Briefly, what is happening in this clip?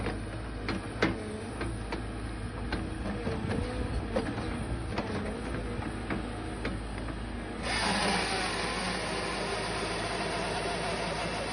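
CAT 311F excavator's diesel engine running steadily under hydraulic load.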